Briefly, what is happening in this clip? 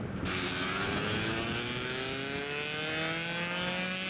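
Ford Escort RS 2000 rally car's four-cylinder engine revving hard, its pitch climbing through each gear and falling back at the shifts.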